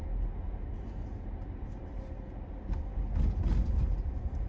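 Low, steady rumble of road and engine noise heard from inside a moving car's cabin, growing louder about three seconds in.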